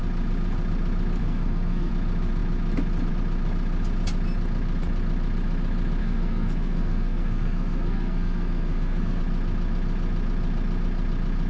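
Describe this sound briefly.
Backhoe loader's diesel engine idling steadily, heard from the machine itself.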